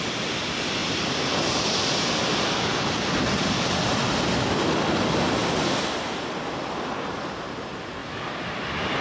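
Rough sea surf breaking on a shingle beach, with wind. The surge swells to a peak about four and a half seconds in, falls away, then builds again near the end.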